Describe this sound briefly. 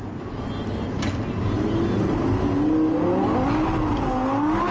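Supercar engine heard from inside the cabin, its pitch rising and falling several times as the car accelerates and lifts off in traffic, over a steady low road rumble.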